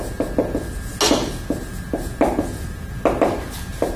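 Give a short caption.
Dry-erase marker writing on a whiteboard.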